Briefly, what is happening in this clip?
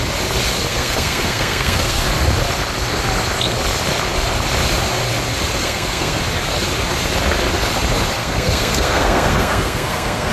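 Wind buffeting the microphone aboard a moving harbour ferry, over the steady rush of water and the boat's engine.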